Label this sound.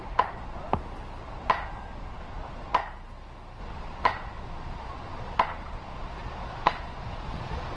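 wood chopping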